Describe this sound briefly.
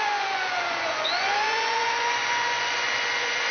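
Corded electric drill boring rivet holes through a metal strap.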